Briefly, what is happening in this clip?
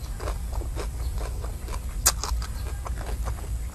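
Close-miked eating by hand: chewing and lip smacks, with a few sharp wet clicks, as a mouthful of rice is eaten, over a steady low hum.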